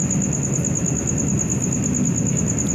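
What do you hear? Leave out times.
Cricket trilling steadily at a high pitch. A few scattered sharp clicks and knocks break in.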